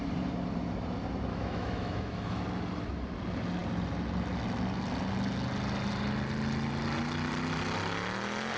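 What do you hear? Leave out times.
Engine of a vintage-class dirt-track race car lapping the oval, its note falling and climbing again as it goes round.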